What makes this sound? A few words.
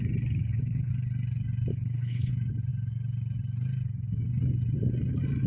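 ATV engine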